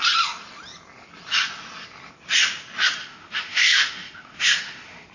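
Raccoon giving a quick run of short, hissing calls, about nine in all, irregularly spaced, with faint bird chirps behind.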